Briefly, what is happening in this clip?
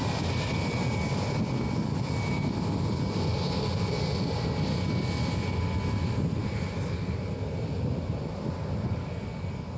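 Tupolev Tu-154M airliner taxiing, its three Soloviev D-30KU-154 turbofans at low power: a steady high whine over a broad jet hiss.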